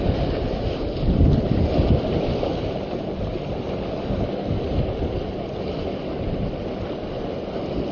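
Wind buffeting the microphone over the wash of waves against jetty rocks: a steady low rumble, with a couple of stronger gusts about one and a half seconds in.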